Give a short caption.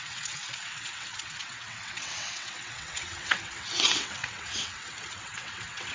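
Fish heads on foil over a small charcoal grill, sizzling with a steady hiss and scattered crackles and pops.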